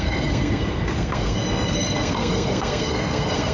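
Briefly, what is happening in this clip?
Elevated subway train running on steel rails, with a steady low rumble and several high wheel-squeal tones that fade in and out.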